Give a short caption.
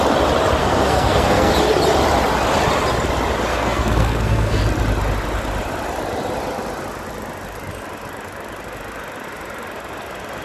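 Road traffic heard from a moving bicycle: a steady rush of road noise.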